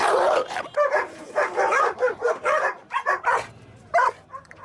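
A large white dog, of the Dogo Argentino type, barking over and over in a fast run of short, loud barks, two or three a second.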